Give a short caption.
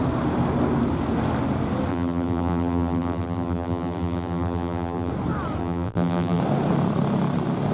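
Piston-engined propeller aircraft flying overhead. In the first part the engine note falls in pitch as an aircraft passes.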